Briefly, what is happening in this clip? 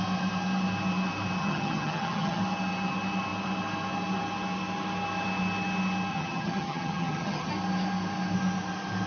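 Mercury outboard motor running steadily at speed, a low drone with higher whining tones over it, along with the rush of the boat's wake.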